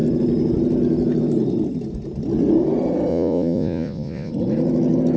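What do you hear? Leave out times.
Electric motor and geared drivetrain of a Traxxas TRX-4 High Trail RC rock crawler whining under throttle as it crawls over rocks. The pitch drops away and climbs again several times as the throttle is eased off and reapplied.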